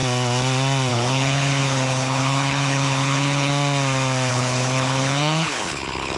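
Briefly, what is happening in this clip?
Echo CS-490 two-stroke chainsaw cutting a felling notch into a tree trunk.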